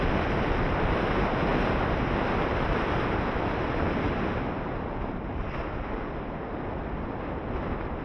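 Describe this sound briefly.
Wind rushing over the microphone of a Runcam 6 action camera mounted on an RC model plane's wing in flight: a loud, steady rush of airflow noise.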